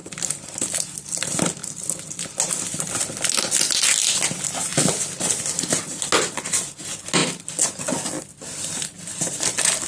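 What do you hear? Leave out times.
Cardboard parcel in plastic wrap being torn open by hand: crinkling plastic and ripping tape and cardboard.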